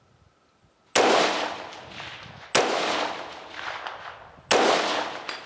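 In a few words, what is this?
rifle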